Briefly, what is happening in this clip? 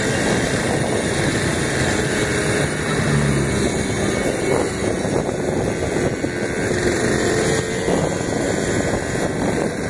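Moped running along the road, its engine mixed with steady wind rushing over the phone's microphone.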